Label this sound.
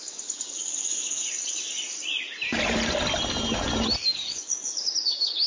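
motor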